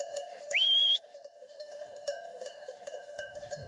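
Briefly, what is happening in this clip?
Bells on a grazing flock of sheep jangling continuously, many ringing at once.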